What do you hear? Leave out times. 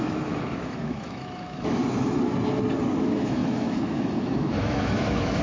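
JCB 3DX backhoe loader's diesel engine working under load while its front bucket levels soil, the engine note rising and falling.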